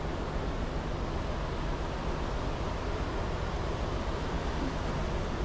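Steady rushing wind and sea noise, with a faint low steady hum underneath.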